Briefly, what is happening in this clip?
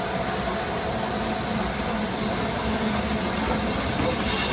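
BR Standard Class 9F 2-10-0 steam locomotive 92212 trundling slowly past with steam hissing.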